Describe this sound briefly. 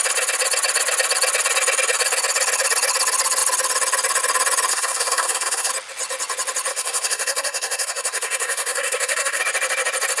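Sharpening stone on a guided-rod knife sharpener scraping rapidly back and forth along the edge of a Damascus steel kitchen knife.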